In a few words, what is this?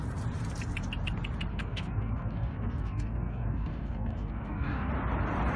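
leaf rustling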